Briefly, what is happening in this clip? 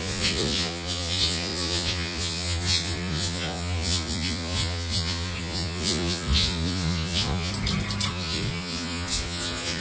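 Water running and dripping, a steady splashing hiss with many small ticks.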